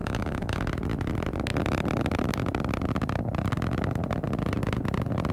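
Atlas V rocket's RD-180 first-stage engine during ascent, heard from the ground as a loud, steady low noise with continual crackling.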